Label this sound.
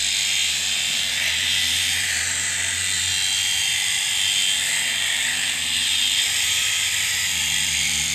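sheep shears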